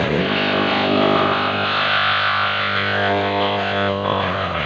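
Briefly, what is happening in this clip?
Enduro dirt bike engine revving hard and unevenly under load on a slippery mud trail.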